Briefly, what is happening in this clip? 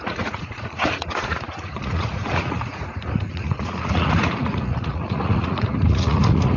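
Mountain bike descending a dirt singletrack: knobby tyres rolling over packed dirt and dry leaves, the bike knocking and rattling over bumps and roots, with wind noise on the camera microphone.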